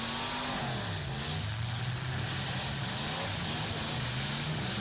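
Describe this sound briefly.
Demolition derby cars' engines revving hard, very loud.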